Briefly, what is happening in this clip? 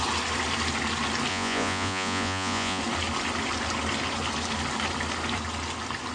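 Chicken-and-potato masala gravy sizzling and bubbling in a pot while a spoon stirs it, with a couple of sharp knocks of the spoon against the pot.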